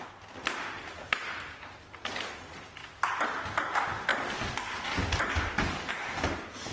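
Table tennis rally: the celluloid ball clicking sharply and quickly off the bats and bouncing on the table, about a dozen crisp ticks in a hard-floored hall.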